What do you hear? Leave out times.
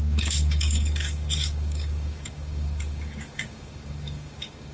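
Small metal clicks and snaps of a stapler being handled, its magazine freshly refilled with staples and snapped shut.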